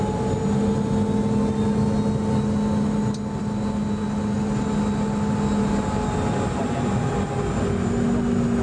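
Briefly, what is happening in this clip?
Boeing 717-200's rear-mounted Rolls-Royce BR715 turbofan engines running at taxi power, heard from inside the cabin: a steady roar with several whining tones that drift slightly in pitch.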